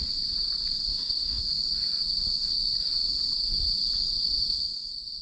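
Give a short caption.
A steady, high-pitched chorus of insects chirping without a break, with scattered low thumps and rustles under it.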